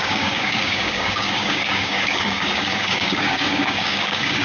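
Hot cooking oil sizzling steadily around glutinous-rice crackers (rengginang) deep-frying in a wok, with a few faint crackles.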